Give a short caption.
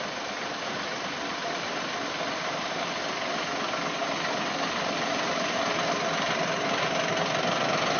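Diesel shunting locomotive's engine running with a knocking clatter as the locomotive rolls slowly past close by, growing steadily louder as it nears.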